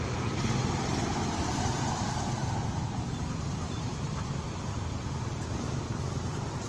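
Steady low background rumble with an even hiss above it, and a brief high chirp near the end.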